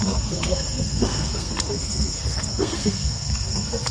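A steady, high-pitched insect chorus drones without a break over a low background rumble, with a few faint scattered clicks.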